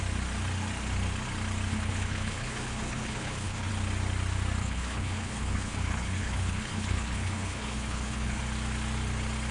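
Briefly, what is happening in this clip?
An engine running steadily, a low drone with a slight wavering, under an even rush of noise.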